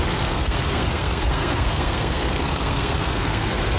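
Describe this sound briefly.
Steady rain falling, with occasional sharper drops ticking close by.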